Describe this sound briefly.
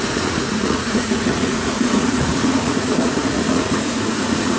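Garden wall-waterfall fountain running: a sheet of water falls from a blade nozzle into a stone basin, a steady splashing.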